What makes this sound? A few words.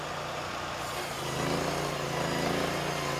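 sawmill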